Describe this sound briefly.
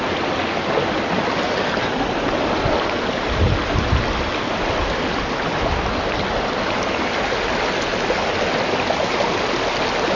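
Steady rushing, water-like noise.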